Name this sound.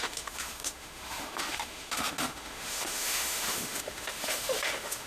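campfire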